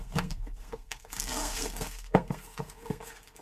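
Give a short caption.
A cardboard camera box being opened and its plastic packaging pulled out.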